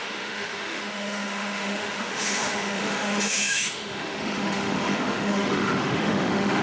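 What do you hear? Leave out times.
Loaded steel-coil freight cars rolling past: a steady, loud noise of steel wheels running on the rails.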